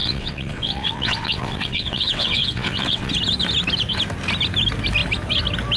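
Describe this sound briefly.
A brood of young chicks peeping constantly, many short high chirps overlapping one another.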